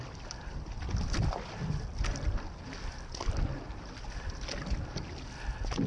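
Paddles of a six-person outrigger canoe dipping and pulling through the water, a splash with each stroke roughly once a second, over steady water noise and wind on the microphone.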